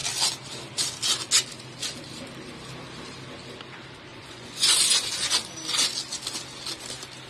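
Clear plastic wrap crinkling and rustling in irregular bursts as it is peeled off a new motorcycle exhaust silencer. The loudest burst of crinkling comes about five seconds in.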